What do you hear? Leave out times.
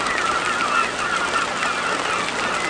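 A flock of birds calling in a continuous chatter of short, wavering calls, over a faint low steady hum.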